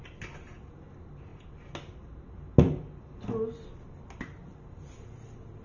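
Kitchen containers handled on a counter: a few light clicks and one sharp knock about three seconds in, as the glass olive oil bottle is set down and a salt canister picked up, with a short pitched squeak just after the knock.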